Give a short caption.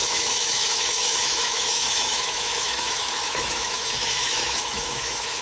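Tomato liquid poured into hot oil and fried onions in a stainless steel pot, hissing and sizzling steadily.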